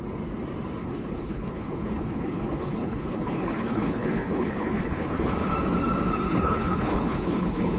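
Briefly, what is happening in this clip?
R68 subway train pulling into a station.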